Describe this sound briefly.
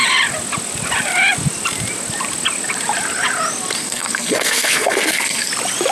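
Rural outdoor ambience: scattered bird calls over a steady high-pitched insect drone.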